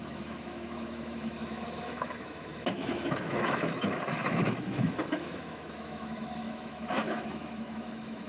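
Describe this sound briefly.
SANY SY225 excavator's diesel engine running steadily under load, with loud crashes and clatters of broken rock several times as the bucket digs stone and tips it into a Tata Prima dump truck's steel bed.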